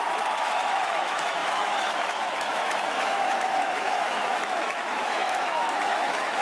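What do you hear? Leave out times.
A large basketball crowd cheering, shouting and clapping in an indoor arena: a loud, unbroken din of many voices with claps on top, celebrating the home team's win.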